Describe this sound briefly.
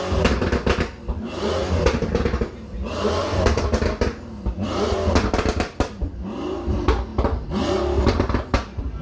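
Pagani Huayra BC's twin-turbo AMG V12 revved hard while standing still.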